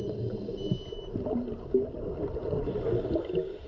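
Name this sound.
diver bubbles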